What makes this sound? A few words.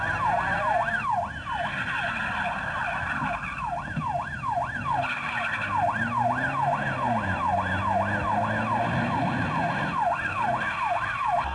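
siren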